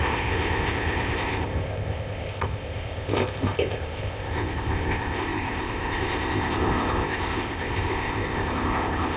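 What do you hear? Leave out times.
Heavy earthmoving machinery's diesel engine running steadily.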